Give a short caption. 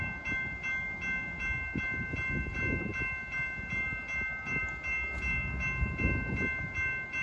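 Railroad crossing signal bells ringing steadily, a repeating multi-toned ding over lowered gates as a train approaches.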